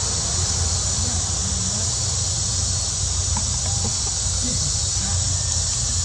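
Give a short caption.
Steady high-pitched drone of an insect chorus, with a low rumble underneath.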